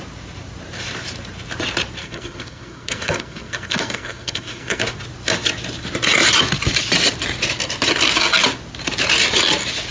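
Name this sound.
paper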